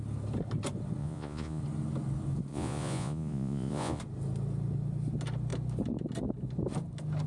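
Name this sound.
lift motor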